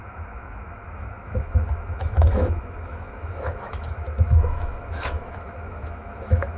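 Gloved hands handling the metal parts of a dismantled distributor on a cloth-covered workbench: scattered light clicks and clinks with a few knocks, the loudest about two seconds in.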